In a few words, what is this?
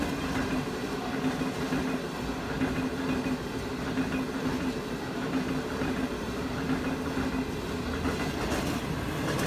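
passenger train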